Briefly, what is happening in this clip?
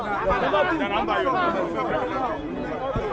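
Chatter of a dense crowd: many voices talking over one another at once.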